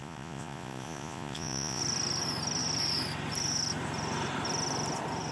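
Bohemian waxwings calling: a run of about eight short, high trilled notes, each under half a second, starting about a second in, over a low background rumble.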